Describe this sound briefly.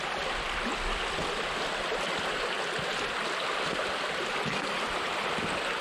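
Shallow freestone river running over cobbles and riffles: a steady rush of flowing water.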